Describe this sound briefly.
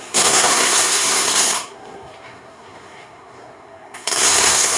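Arc welding on steel sheet, fixing the exhaust-pipe connector collar to the smoker's cooking chamber.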